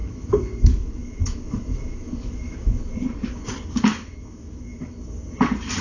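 Irregular knocks and clicks, about half a dozen, the loudest a pair about three and a half seconds in and another near the end, over a steady background hum.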